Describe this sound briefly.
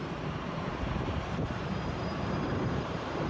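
Jet airliner's engines at takeoff power as it departs and climbs out, heard at a distance as a broad, even rumble that slowly grows louder. Wind buffets the microphone throughout.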